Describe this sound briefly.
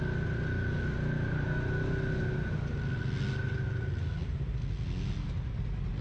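Side-by-side UTV engine running under way, its revs rising and falling.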